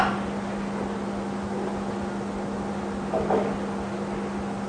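A steady electrical hum, with brief handling noises of fingers pressing and sliding on the glass of a phone screen panel: one just after the start and a pair about three and a half seconds in.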